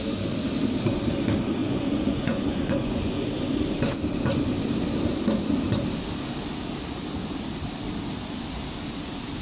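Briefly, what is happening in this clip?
V3A-93 articulated tram rolling past close by, a steady rumble with a string of sharp clacks from the wheels on the track.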